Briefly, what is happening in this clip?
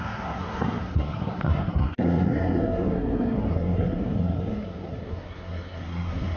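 Fireworks going off.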